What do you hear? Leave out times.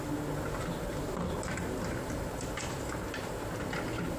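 Irregular light clicks and taps of hands handling wires and plastic connectors at a fridge compressor's terminals.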